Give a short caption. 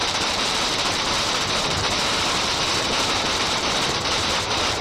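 Small fountain firework spraying a shower of sparks, with a loud, steady hiss.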